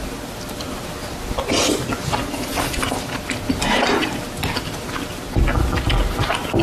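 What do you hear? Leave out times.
Close-miked chewing and biting of tteokbokki rice cakes and fried snacks, with scattered clicks of a wooden spoon and chopsticks.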